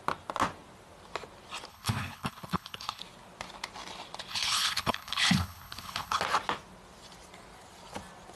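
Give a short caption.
Hands handling a smartphone's cardboard retail box and its paper inserts: irregular taps, scrapes, slides and paper rustles.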